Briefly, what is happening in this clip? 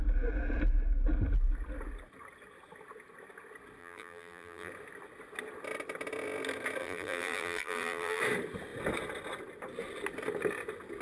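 Sailing keelboat under way: water rushing along the hull and wind rumbling on the microphone.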